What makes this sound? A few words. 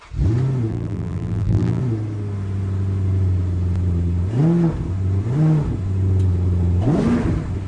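car engine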